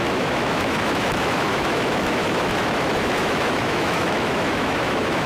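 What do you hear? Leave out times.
Motorised hang glider (microlight trike) in flight: its engine and propeller run steadily, buried in heavy wind rush on the microphone, loud and unbroken.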